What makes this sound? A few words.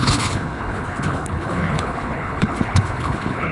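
camera handling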